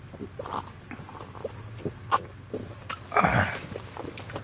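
Snacking and drinking at a table: crunching of honey-butter peanuts and small clicks of stainless cups being handled. A short, louder breathy sound comes about three and a half seconds in.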